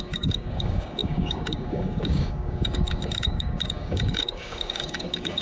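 Penn spinning reel giving off irregular runs of sharp ticks as a hooked amberjack pulls line off against the drag, over a low rumble of wind and boat noise.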